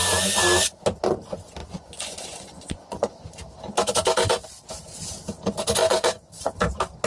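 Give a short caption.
Cordless drill run in a series of short bursts with a motor whine, drilling holes and driving screws into wooden boards. Clicks and rattles of handling the drill and screws come between the bursts.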